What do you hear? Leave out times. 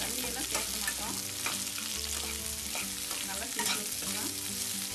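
Freshly added sliced onions sizzling in hot oil in a non-stick kadai.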